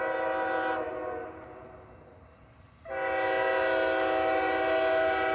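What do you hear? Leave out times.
An approaching CSX freight locomotive's air horn sounds two blasts, each a chord of several steady tones.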